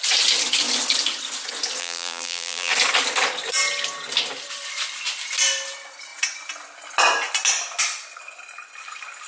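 Water splashing and running through a fine mesh strainer of cooked rice vermicelli for several seconds, then a few separate sharp knocks and clinks as the strainer and noodles are handled.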